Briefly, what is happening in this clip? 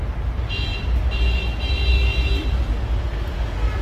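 Low rumble of road traffic.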